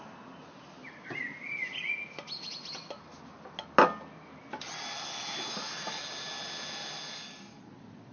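A bird chirps a few times, then a sharp click, and a Proxxon rotary tool fitted with a cutting disc runs with a steady high-pitched whine for about three seconds before it stops.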